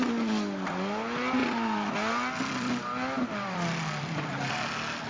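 Engines of several autocross cars revving up and down on a dirt track, the pitch rising and falling every second or so as the cars accelerate and lift off. There is a single sharp knock near the end.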